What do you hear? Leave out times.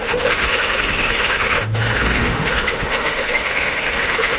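Flat metal hand file rasping back and forth along the trimmed edge of a high-pressure laminate (Formica) sheet, repeated strokes giving a continuous scraping. This is the final smoothing of the laminate edge after the excess has been cut back with a plane.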